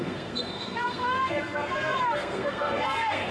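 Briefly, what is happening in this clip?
Distant voices calling and shouting across an outdoor soccer field, several drawn-out calls from players and onlookers overlapping, with no one voice close.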